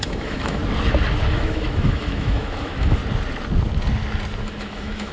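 Wind buffeting the microphone over the rumble and rattle of a mountain bike, a Trek Slash 7, rolling along a dirt trail, with a few sharp clicks and a faint steady hum underneath.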